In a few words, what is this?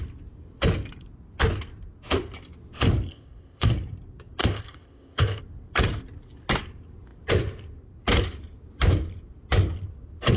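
impacts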